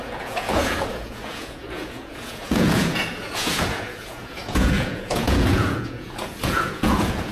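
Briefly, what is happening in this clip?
Boxing sparring: padded thuds of gloved punches landing at irregular intervals, several in quick flurries of two or three, along with the boxers' footwork on the ring canvas.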